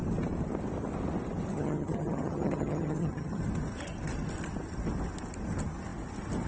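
Wind rumbling steadily on the microphone of a moving e-bike.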